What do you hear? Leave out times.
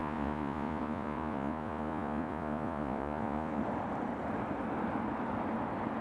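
Steady engine and traffic noise: a constant roar with a low hum underneath, holding level throughout.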